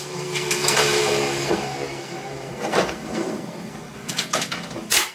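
A series of sharp knocks and clicks at uneven intervals, the loudest near the end. One about half a second in rings on briefly.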